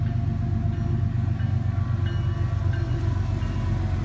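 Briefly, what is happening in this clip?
Union Pacific diesel freight locomotives passing under power with a steady engine drone.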